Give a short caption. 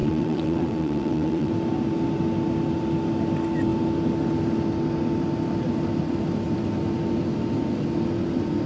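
Airbus A380 jet engines and airflow heard inside the passenger cabin while climbing out: a steady rush with a strong low hum and a fainter higher tone.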